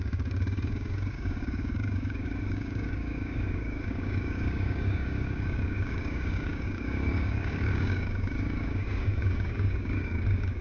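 Dirt bike engine running steadily while riding across a grass field, heard up close from the bike itself, its pitch staying fairly even.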